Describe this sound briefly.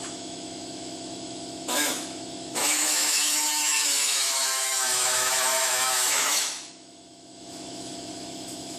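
A power tool cutting through the sheet-steel radiator support in three bursts.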